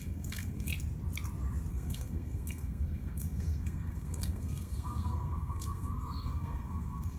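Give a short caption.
Yorkshire terrier chewing and biting grass: irregular small crunching clicks as it tears and chews the blades, over a steady low rumble.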